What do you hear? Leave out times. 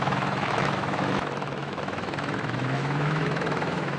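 AH-64 Apache attack helicopters flying overhead: a steady rotor and engine drone.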